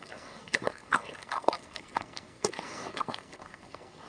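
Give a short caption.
Weimaraner crunching and chewing a raw meal of chicken and chopped vegetables, with irregular sharp crunches.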